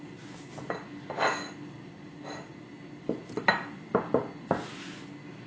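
A wooden rolling pin and kitchenware knocking and clinking on a hard countertop as dough is rolled out. There is a ringing clink about a second in and a quick cluster of sharp knocks from about three to four and a half seconds in, over a steady low hum.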